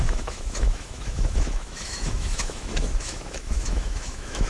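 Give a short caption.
Wind buffeting the microphone in gusts.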